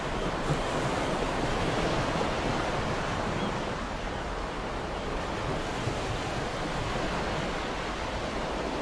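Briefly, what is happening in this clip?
Sea waves washing onto a shore.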